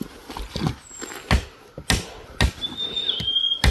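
A long stick beating down on the stone-slab trail: four sharp, separate blows, unevenly spaced, starting about one and a half seconds in.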